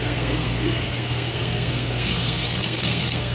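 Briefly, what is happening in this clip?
Tap water running from a commercial faucet into a large glass jar and a stainless-steel sink as the jar is rinsed.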